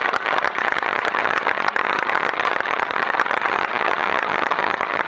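Audience applauding: a large crowd clapping, dense and steady.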